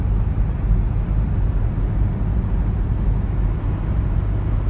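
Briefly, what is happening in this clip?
Steady low rumble of wind, tyre and engine noise inside the cabin of a 1995 Toyota MR2 driving with its T-tops open.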